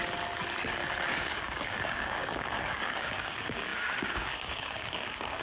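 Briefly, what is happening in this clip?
Steady rain falling, a soft even hiss with single drops ticking now and then.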